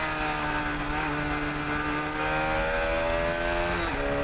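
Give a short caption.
Bajaj Pulsar RS200 motorcycle's 200 cc engine under way.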